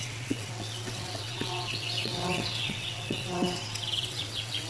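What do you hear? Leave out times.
A bird singing.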